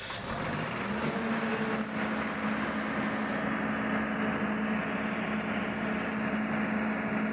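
Caterpillar diesel generator engine running steadily just after start-up. A steady hum comes in about a second in.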